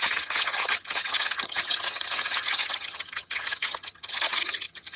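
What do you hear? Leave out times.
A small toy blind-bag wrapper crinkling and crackling as it is handled and worked open by hand, in a dense, continuous run of crackles.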